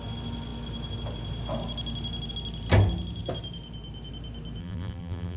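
Solder paste inspection machine's warning buzzer sounding one steady high tone, the emergency-stop alarm. A loud thump about two and a half seconds in, and the tone dips slightly in pitch soon after.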